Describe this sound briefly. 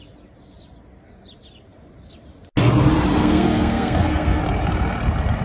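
Outdoor ambience in three abrupt cuts: a steady low hum of distant traffic.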